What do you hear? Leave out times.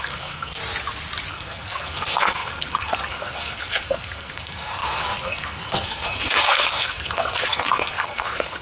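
An otter splashing and sloshing in shallow stream water, with irregular louder splashes over a steady trickle of flowing water.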